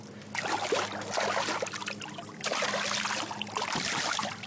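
A hooked muskellunge thrashing at the surface beside the boat: several sudden water splashes spread through the few seconds.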